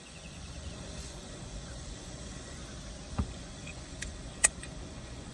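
Steady low vehicle rumble, with two sharp clicks a little past the middle.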